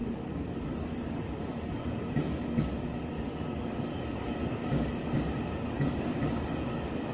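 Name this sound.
train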